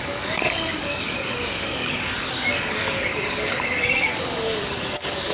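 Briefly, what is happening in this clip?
A mixed chorus of birds calling outdoors, with many short repeated chirps and trills.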